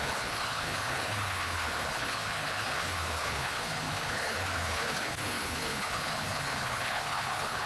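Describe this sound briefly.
Volkswagen Golf 3 engine idling steadily, recorded up close in the open engine bay while a repaired heater core plumbed in outside the car is checked for coolant leaks.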